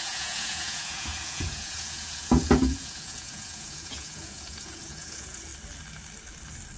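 Hot tadka (spiced tempering oil) poured into a pot of potato kadhi, sizzling loudly at first and slowly dying down. Two sharp knocks sound about two and a half seconds in.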